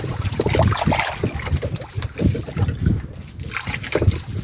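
Wind buffeting the microphone, with water lapping against a small outrigger fishing boat.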